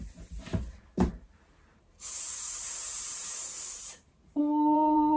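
A woman's voice stretching out the 's' of 'swim' as a long, steady hiss of about two seconds, then holding the next sound of the word on one steady pitch. A few light marker taps on the whiteboard come first.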